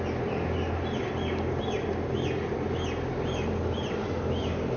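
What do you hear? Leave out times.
Steady drone of the barn's blower fans with a low electrical hum from the control panel.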